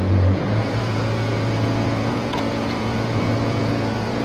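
Steady low mechanical hum of a running motor, with a couple of faint metallic clicks from hydraulic hose quick couplers being handled.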